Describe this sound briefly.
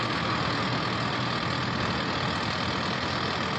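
Steady engine roar of a jet airliner passing overhead on approach, mixed with road traffic.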